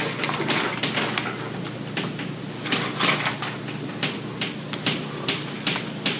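Chalk on a chalkboard as someone writes: faint, irregular taps and short scratchy strokes, a few a second.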